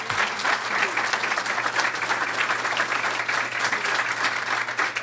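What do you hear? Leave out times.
Audience applauding.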